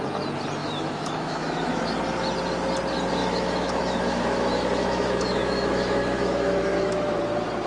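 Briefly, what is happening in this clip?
Steady mechanical hum of engine or traffic noise, with small birds chirping briefly and repeatedly above it.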